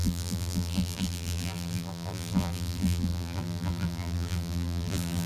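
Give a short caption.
Wet sanding a plastic headlight lens by hand with fine (1500-grit) sandpaper on a block: soft, fairly regular strokes.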